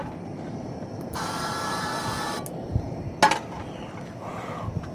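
Olive oil spray hissing out for about a second, with a couple of sharp clicks afterwards.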